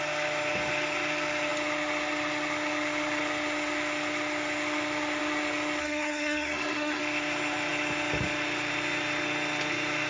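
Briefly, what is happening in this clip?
Stick (immersion) blender running in soap batter in a slow-cooker crock, blending it up towards trace.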